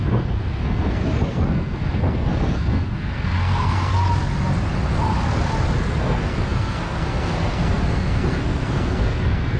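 Wind rushing over the microphone of a motorcycle-mounted camera while riding, with a steady low rumble of the bike and road underneath. A brief faint higher tone comes through about four seconds in.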